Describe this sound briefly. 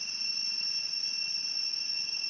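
Steady high-pitched drone of an insect chorus, unbroken and even.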